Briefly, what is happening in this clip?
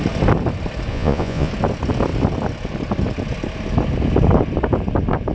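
Mahindra 6075 MFWD tractor's diesel engine running as the tractor drives.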